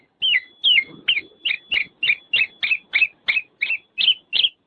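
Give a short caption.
Black-naped oriole (kepodang) calling noisily.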